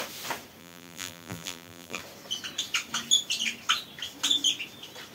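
Dry-erase marker squeaking and tapping on a whiteboard as a word is written: a string of short, high-pitched squeaks from about halfway through, after a few faint taps and wipes of a board duster.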